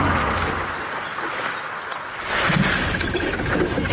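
Insects droning at a steady high pitch, coming in suddenly about halfway through over a quiet background.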